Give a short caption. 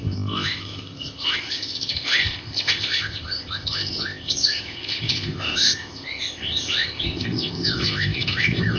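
Caged jalak rio-rio myna singing non-stop, a rapid jumble of short chirps, whistles and harsh notes.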